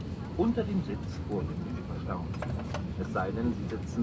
EuroAirport Basel-Mulhouse-Freiburg - boarding announcements
passengers boarding the plane, taking seats, putting their seat-belts on, putting away their carry on, quieting down children, flight announcements.